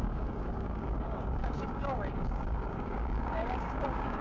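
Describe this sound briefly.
Car cabin road noise at motorway speed: a steady low rumble of tyres and engine.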